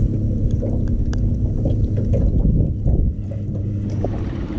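Boat motor running with a steady low hum that cuts off about three seconds in, under wind rumbling on the microphone.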